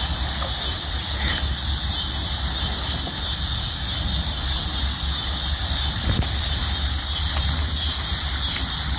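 Insect chorus from riverside trees: a steady high buzz that pulses a little under twice a second, over a low steady rumble, with a single thump a little past halfway.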